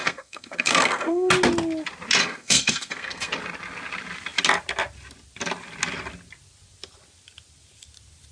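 Plastic LEGO Duplo number-train bricks and wheeled cars being handled on a tabletop: a run of sharp clicks and clatters, then the train's plastic wheels rolling across the table with a low rumble until about six seconds in, after which it goes quiet.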